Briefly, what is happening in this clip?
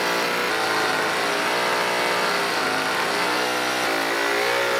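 Toyan FS-V800 nitro-fuelled V8 model engine running at speed as it drives the drill chuck.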